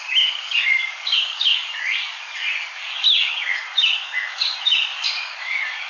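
Birds chirping: many short chirps and quick gliding whistled notes, several a second, over a steady hiss.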